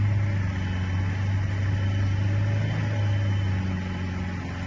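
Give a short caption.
Boat engines running under way, over a steady rush of wind and water.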